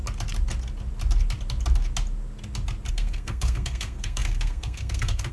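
Computer keyboard typing: a long run of quick, fairly faint keystrokes over a steady low hum.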